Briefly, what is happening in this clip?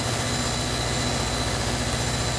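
Steady low drone of engine-room machinery running, with a faint constant high whine over it.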